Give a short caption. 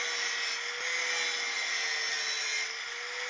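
A grinder's abrasive wheel running at speed and cutting into the thin steel of an old wood saw blade. A steady high motor whine sits over a harsh grinding hiss, and the whine dips slightly in pitch now and then as the wheel bites.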